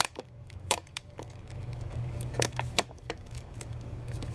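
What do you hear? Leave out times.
Thin PET plastic of a cut-down gallon water jug crackling and snapping as it is handled, with a string of sharp, irregular pops as the piece is pressed and a trimmed strip of plastic is pulled away.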